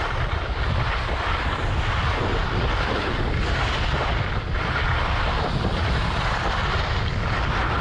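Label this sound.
skis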